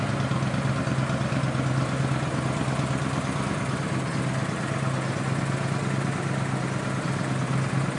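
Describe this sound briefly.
Honda Shadow Aero VT750's V-twin idling steadily through its stock exhaust, the baffles drilled with holes.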